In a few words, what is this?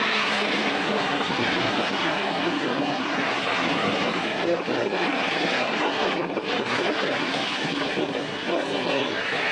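jet airliner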